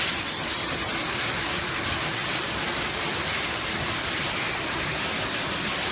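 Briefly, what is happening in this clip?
Packaging-line machinery running steadily: a horizontal labeling machine and roller conveyor beside a heat-shrink tunnel make a continuous hissing, whirring noise, with a faint high whine through much of it.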